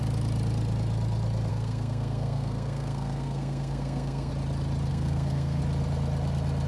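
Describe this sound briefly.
1972 Ford 2000 tractor's three-cylinder engine idling steadily, with a low, even running note.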